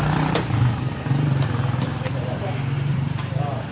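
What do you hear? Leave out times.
Indistinct chatter from a group of people over a steady low hum, like a motor running nearby.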